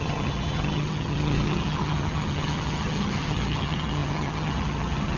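Diesel engine of a large intercity coach running as the bus starts to pull away, a steady low rumble that grows a little louder about one and a half seconds in.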